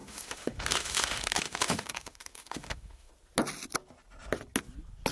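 Irregular crunching and rustling with scattered knocks: footsteps in snow and handling of the camera close to the microphone.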